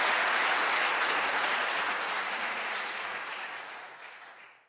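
Audience applauding, dying away over the last two seconds and cut to silence just before the end.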